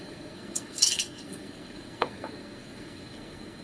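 Small plastic dice and a clear plastic case being handled: a short, bright clattering rattle about a second in, then two light knocks on a wooden tabletop a little after two seconds.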